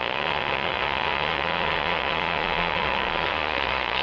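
Steady radio static hiss on the Apollo 11 air-to-ground voice channel, an open channel with no one talking, with a low steady hum and a faint high tone underneath.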